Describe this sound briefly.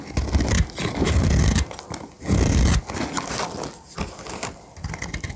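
A blade scraping and shaving a bar of dry soap. It makes crunchy, crackling strokes that come in irregular bursts of varying length.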